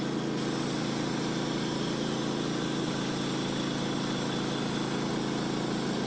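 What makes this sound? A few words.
sawmill engine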